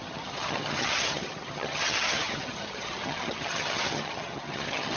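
Water rushing and splashing along the hull of a small motorboat under way, swelling and fading every second or two, with wind on the microphone. One sharp slap just under two seconds in.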